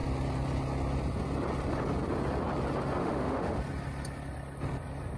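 Motorcycle engine running steadily while riding along a gravel road bed, with a rushing noise that swells about one and a half seconds in and drops back about three and a half seconds in.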